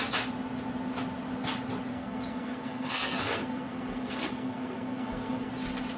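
Garlic cloves cooking gently in a frying pan over a low gas flame, against a steady hum. A few short knocks or clatters come through, the loudest about half a second in and near the middle.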